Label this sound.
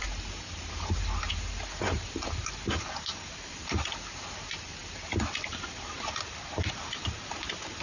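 clicks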